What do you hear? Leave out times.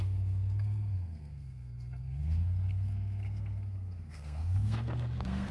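Land Rover Discovery 2's engine working as it crawls over rocks, revving up and easing off several times, its pitch rising and falling.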